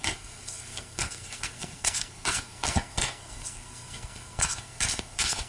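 A deck of oracle cards being shuffled by hand: irregular snaps and taps of the cards, a dozen or so spread unevenly over several seconds.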